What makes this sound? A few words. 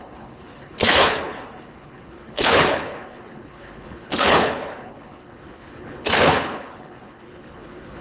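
rifle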